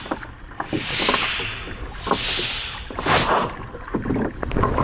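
Wooden paddle strokes in the sea beside a small outrigger boat: a swish of water repeating a little over a second apart, with a few sharp knocks in between. A loud rush of noise comes in at the very end.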